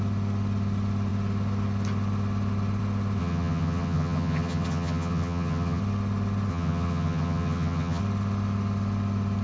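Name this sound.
spray gun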